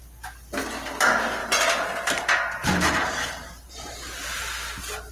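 Handling noise: rubbing and light knocks with a few sharp clicks as a metal box fan and its blades are handled. It starts suddenly about half a second in and is quieter in the second half.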